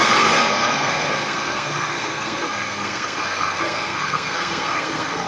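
Electric countertop blender motor running steadily, churning a thick mix of crushed Oreo cookies, condensed milk and cream.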